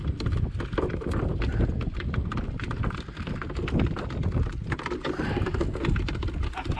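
Rapid, irregular tapping and knocking on a small open fishing boat, over a low rumble of wind on the microphone.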